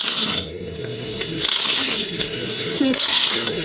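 A large vehicle's diesel engine idling steadily, with three short bursts of hissing noise over it, about a second and a half apart.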